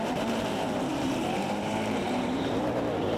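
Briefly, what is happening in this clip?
Race car engines idling steadily on the starting grid.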